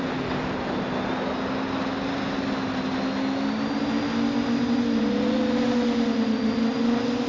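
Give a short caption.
Quadcopter's electric motors and propellers humming, heard from its own onboard camera over a rush of wind. The hum's pitch shifts as the motors speed up and slow down.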